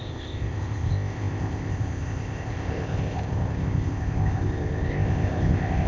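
Riding noise from a moving motorbike: low wind rumble on the microphone with engine and tyre noise, growing louder as it gathers speed, over passing street traffic.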